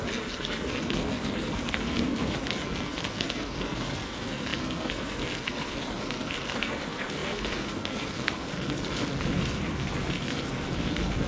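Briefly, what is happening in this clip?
Steady rain falling.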